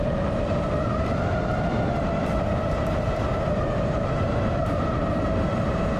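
iFlight Nazgul5 FPV quadcopter's motors whining at a fairly steady pitch, shifting slightly with throttle, over heavy wind rush on the onboard GoPro's microphone.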